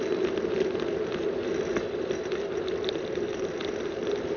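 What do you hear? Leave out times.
Bicycle rolling along a rough, cracked asphalt street: a steady rumble of tyre and road noise mixed with wind, heard through the handlebar-mounted camera's fur-shielded microphone.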